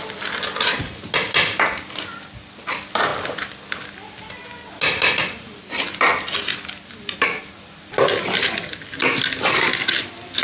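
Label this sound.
ladle and pot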